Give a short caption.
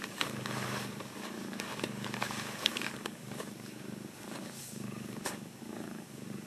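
Savannah cat purring steadily, the purr pulsing in and out with each breath, with scattered soft rustles and crackles as it bites and works the blanket.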